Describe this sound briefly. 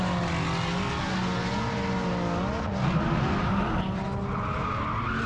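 Drift cars' engines revving up and down again and again through their slides, sometimes more than one at once, with tires squealing and skidding on asphalt.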